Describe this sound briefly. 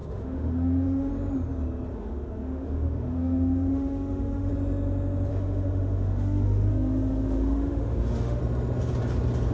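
Alexander Dennis Enviro200 Dart bus's diesel engine heard from inside the passenger cabin: it runs low.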